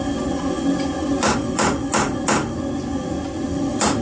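Hammer blows on a tool at the timing sprocket on the crankshaft snout of a Chevy V8 block: four quick, sharp metal strikes about a third of a second apart, then two more near the end.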